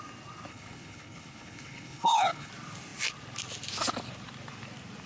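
One short, high call from a baby macaque that falls in pitch, about two seconds in, followed by a couple of sharp clicks.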